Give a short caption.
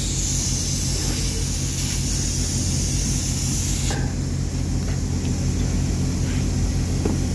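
Compressed-air spray gun with a gravity-feed cup hissing steadily as it sprays paint.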